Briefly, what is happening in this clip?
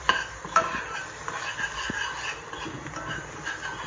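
A metal eating spoon stirring minced garlic frying in oil in a non-stick frying pan, scraping and tapping against the pan.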